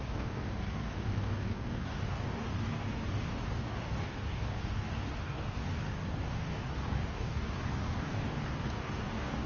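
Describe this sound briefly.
Seawater rushing and churning through a lagoon's inlet channel as the tide comes in, a steady rush of water.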